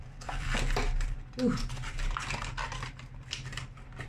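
Packaging of a brush-cleaning pad being handled and opened by hand: a run of light clicks, taps and rustles.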